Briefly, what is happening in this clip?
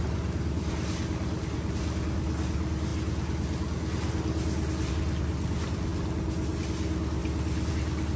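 Engine on a floating lift-net fishing boat running steadily at an even speed, with a constant hiss over it.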